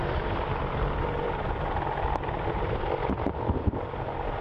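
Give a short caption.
Several AH-64 Apache attack helicopters flying low, their rotors and engines making a steady, dense beating noise.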